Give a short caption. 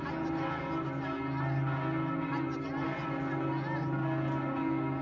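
Church bells ringing in a continuous peal, many bell tones overlapping and sustaining together.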